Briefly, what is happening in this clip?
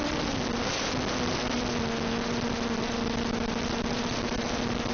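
Quadcopter's four EMAX MT2204-2300KV brushless motors and 5040 propellers buzzing loudly in flight, a steady pitched drone over a hiss of air, while the quad holds a steady throttle under GPS return-to-home.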